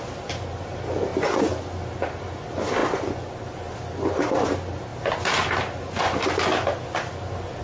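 Paper carry bag crinkling and scraping on a hard floor as a cat moves around inside it: a series of irregular rustles, loudest in the middle of the stretch.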